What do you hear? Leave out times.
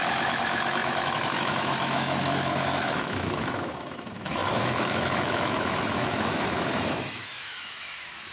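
Stanley electric jigsaw cutting a polycarbonate sheet, the blade buzzing through the plastic.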